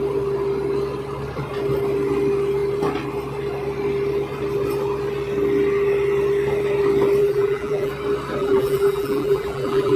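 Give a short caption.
Diesel engines of a tracked excavator and a backhoe loader running steadily under load, with a constant high whine over a low hum.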